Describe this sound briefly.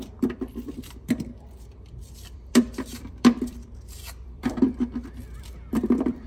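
Onion layers snapped apart by hand and dropped into a stainless-steel slow-cooker insert: irregular clusters of short, crisp knocks and snaps.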